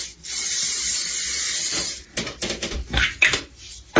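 Aiir aerosol hair shine spray hissing in two bursts: the first stops just after the start, and the second runs about a second and a half. Light rustling follows, then a sharp thump near the end.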